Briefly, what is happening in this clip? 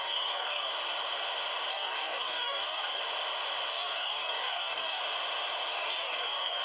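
Steady loud static hiss from a handheld ham radio's speaker, the FM receiver open on the ISS downlink with no voice coming through.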